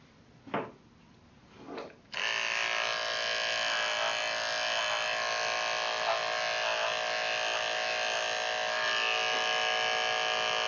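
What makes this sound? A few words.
hair clippers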